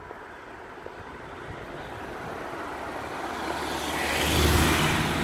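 A car passing close by, its engine and tyre noise building steadily to a peak about four and a half seconds in, then beginning to fade.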